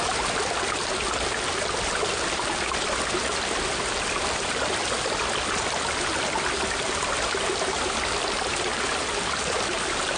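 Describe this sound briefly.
Small waterfall pouring between boulders into a rock pool: a steady rush of falling water with small sharp splashes.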